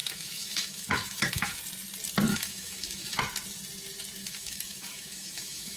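Onion and crushed garlic sizzling in melted butter in a hot frying pan, with a metal slotted spoon scraping and clicking against the pan as the garlic is squished. The few sharp clicks fall in the first half, the loudest about three and a half seconds in.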